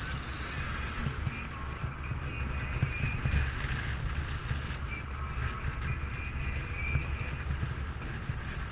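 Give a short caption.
Wind buffeting the microphone of a camera on a moving bicycle, a steady low rumble, with road and passing traffic noise underneath.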